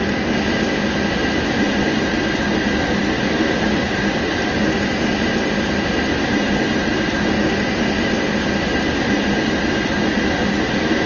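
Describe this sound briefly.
Steady hiss of food cooking at a Korean barbecue table.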